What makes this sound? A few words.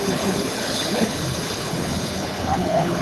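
construction site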